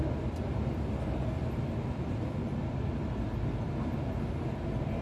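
Steady low rumble of an airliner and its pushback tug on an airport apron, with no marked changes.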